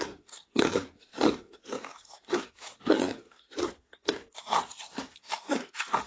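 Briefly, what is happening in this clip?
Hard ice cubes being bitten and chewed in a rapid run of sharp crunches.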